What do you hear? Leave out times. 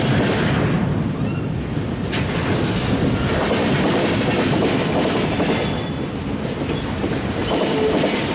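Freight cars, covered hoppers and boxcars, rolling past at close range, their wheels clicking over the rail joints.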